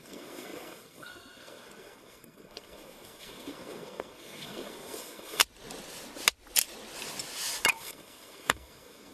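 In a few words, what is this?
lake waves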